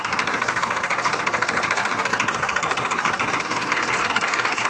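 Massey Ferguson 240 tractor's three-cylinder diesel engine running steadily, heard close up at the engine block, with a rapid, even diesel clatter.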